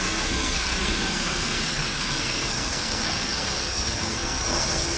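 Street traffic: a car engine running close by, with steady street noise. A faint high whine is heard in the second half.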